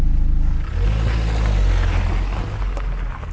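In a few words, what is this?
car engine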